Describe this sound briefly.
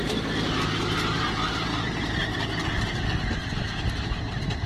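New Holland TD-series tractor's diesel engine running steadily under load as it pulls a potato planter through tilled soil.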